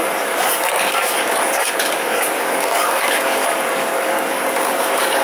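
Knife cutting raw fish fillets into strips on a wooden chopping board, with irregular light taps of the blade on the board over a steady street-stall background hum.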